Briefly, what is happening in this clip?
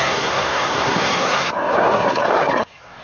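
Steady vehicle noise inside a crowded airport apron shuttle bus.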